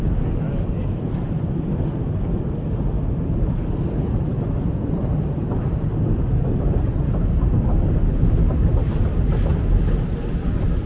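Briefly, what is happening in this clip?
Steady low rumble of a metro escalator running, with the hum of the station hall around it.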